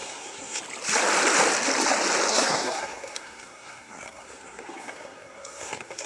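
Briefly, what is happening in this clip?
Double-bladed kayak paddle dipping and pulling through river water, with repeated splashes and water dripping and trickling off the blades.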